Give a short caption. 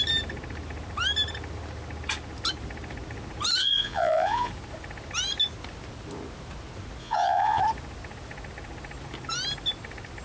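Snowshoe kittens mewing: a scattering of short, high-pitched rising mews.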